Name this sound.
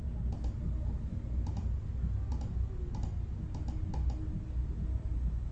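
clicks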